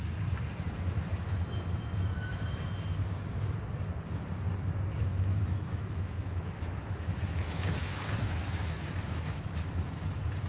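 Steady low rumble of a manifest freight train's cars rolling past, with a rushing hiss that swells and fades about seven and a half seconds in.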